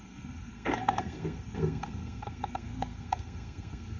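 Small clicks and creaks of plastic parts as a 2007 Ford Focus fuel pump module is worked loose and pulled out through the fuel tank opening, with a cluster of clicks about half a second in.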